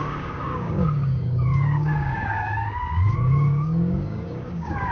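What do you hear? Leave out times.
A car engine revving up and down over and over.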